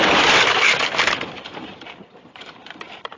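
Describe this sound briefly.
Vehicle crash heard through a dashcam's own microphone.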